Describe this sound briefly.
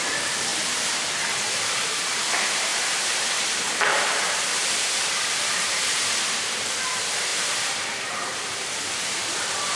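Fountain water jets spraying and falling back into the pool: a steady rush of splashing water.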